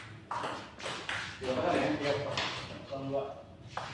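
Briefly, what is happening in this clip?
Table tennis ball clicking off paddles and the table in quick back-and-forth rallies, with short pauses between points.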